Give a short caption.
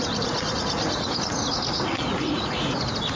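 Small songbirds singing, a dense mix of chirps and rapid trills throughout.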